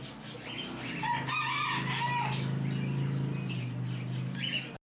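A rooster crows once, starting about a second in, with short chicken calls around it and a steady low hum underneath. The sound cuts off suddenly just before the end.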